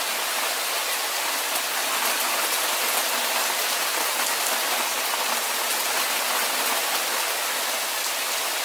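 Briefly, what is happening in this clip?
Steady rain.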